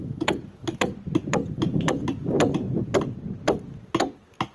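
Short-handled hand tool chopping into the end of a wooden plank: sharp wooden knocks in a steady rhythm, about three a second.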